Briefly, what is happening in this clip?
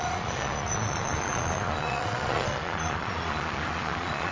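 Loaded grain train of covered hopper cars rolling past at steady speed: a continuous rumble of wheels on rail with scattered short, high squeals from the wheels, mixed with a car driving by on the wet road.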